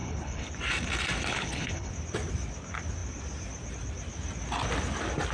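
An insect trilling steadily in a thin high tone, with scattered short rustles and clicks from handling the pot and moving the phone, the sharpest just after the start and more from about four and a half seconds in.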